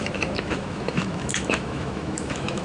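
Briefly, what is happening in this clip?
Close-up chewing and crunching of golgappe (pani puri), with sharp crunches at irregular intervals.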